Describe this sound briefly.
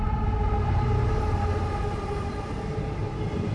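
Diesel freight train passing close by: the CSX locomotive goes past.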